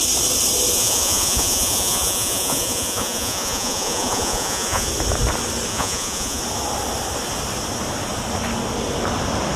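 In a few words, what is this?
cicada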